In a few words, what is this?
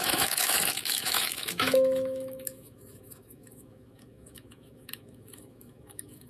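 handling noise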